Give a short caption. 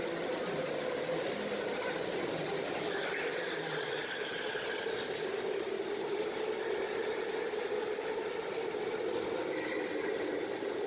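Go-karts running laps on an indoor track, their motors droning steadily with a pitch that rises and falls as they speed up and slow down.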